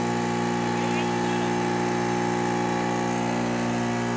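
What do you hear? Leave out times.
Pulverizer grinding mill running steadily while grain is poured into its hopper.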